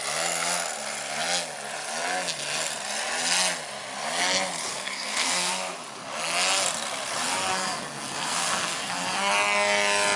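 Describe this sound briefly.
Model aircraft engine and propeller of a large RC Extra aerobatic plane (GP 123 engine).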